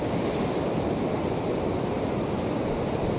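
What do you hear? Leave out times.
Ocean surf breaking on rocks at the foot of a cliff, a steady wash that swells and eases gently.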